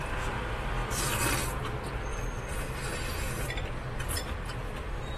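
Someone eating: a brief scrape about half a second in and a few light clicks and clinks of utensils or dishes around the middle, over a steady low hum.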